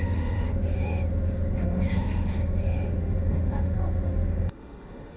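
1983 RV's engine running at a steady road speed, a low drone with a steady whine over it, while a high-pitched voice sounds briefly over the engine in the first half. Just before the end the engine sound cuts off abruptly, leaving quieter outdoor ambience.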